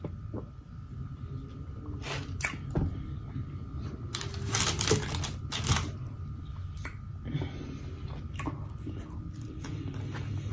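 Close-miked eating sounds: chewing and crunching of fast food, with scattered clicks of food and wrapper handling and a dense burst of crackling about four and a half seconds in.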